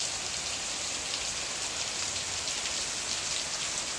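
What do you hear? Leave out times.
Heavy rain falling steadily on trees and foliage, a dense even hiss.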